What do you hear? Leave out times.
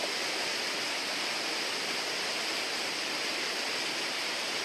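River whitewater rushing and churning steadily, a constant hiss of foaming rapids.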